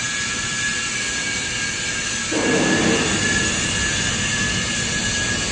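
Hydraulic system of a scrap metal baler running: a steady whine with several high tones, joined suddenly about two and a half seconds in by a louder, lower rush that eases off over about a second.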